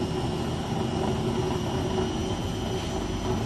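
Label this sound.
washing machine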